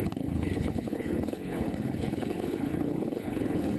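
1981 Can-Am MX-6B 400's single-cylinder two-stroke engine, heard up close from the bike, running at low speed with the engine note rising and falling as the throttle is worked.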